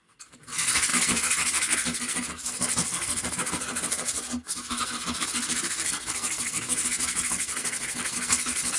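Sandpaper rubbed by hand along a rusty metal scale bar: fast, steady back-and-forth scratching that starts about half a second in, breaks off briefly near the middle, and stops just before the end.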